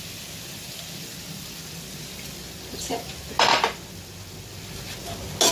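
Minced beef sizzling gently in a stainless steel frying pan, with a metal spoon clanking sharply against the pan twice, a little before three and a half seconds in and again near the end.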